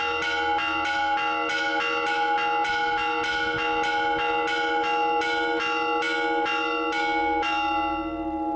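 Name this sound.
church bell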